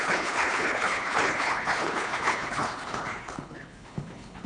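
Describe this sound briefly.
A small audience applauding.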